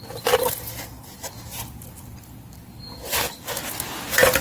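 Handling noise from a pellet-riddled spray can turned over in the hand: short rustles and scuffs, with a louder, sharper scuff near the end.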